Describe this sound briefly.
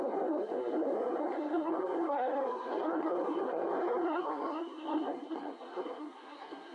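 Running noise of a steam-hauled passenger train heard from aboard, with another steam locomotive running on the parallel track.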